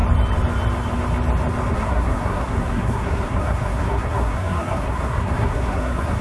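Steady background hum with a constant low tone and no changes or sudden sounds.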